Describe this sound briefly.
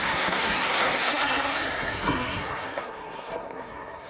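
T-45 Goshawk jet making two low passes. Each time.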